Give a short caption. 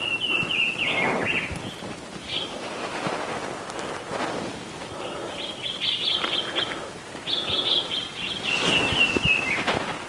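Songbirds chirping.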